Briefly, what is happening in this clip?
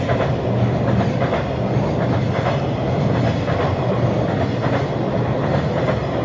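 Container flatcars of a freight train rolling past.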